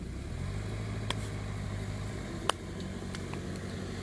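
Off-road vehicle's engine running steadily at low revs, its hum growing stronger about a second in, with two sharp clicks in the middle.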